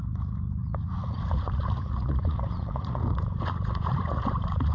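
Water sloshing and splashing at the side of a fishing kayak while a hooked kahawai is fought close in. From about one and a half seconds in there are many short knocks and clicks.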